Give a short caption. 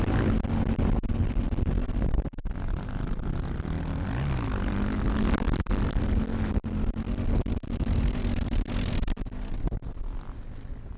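Quad bike (ATV) engine running hard on a dirt track, its revs rising and falling with the throttle, over a loud rushing noise from wind and terrain. The sound is loud throughout.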